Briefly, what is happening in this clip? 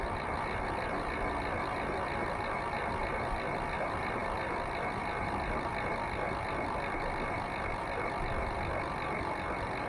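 DT Swiss CSW RA 1.0 rear wheel freewheeling, its freehub ratchet buzzing steadily as the wheel coasts and slowly growing quieter.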